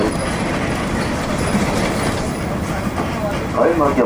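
Steady diesel engine drone and road noise heard inside the cabin of a 1992 Nissan Diesel UA (U-UA440LSN) city bus under way. A voice starts again near the end.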